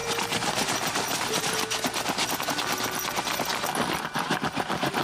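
Fabric shoe bag shaken out hard, its cloth flapping in quick sharp snaps several times a second.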